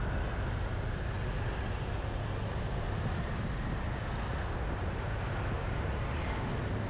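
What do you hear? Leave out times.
Steady street traffic noise, with no single sound standing out.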